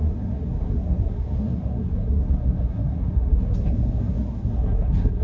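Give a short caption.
Train running along the line: a steady low rumble with a faint steady hum.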